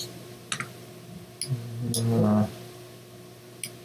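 A few faint, sharp computer mouse clicks spread through the quiet, with a brief low murmured hum about two seconds in.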